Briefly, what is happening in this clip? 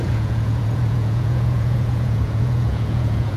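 Porsche 911 GT3 RS flat-six idling steadily.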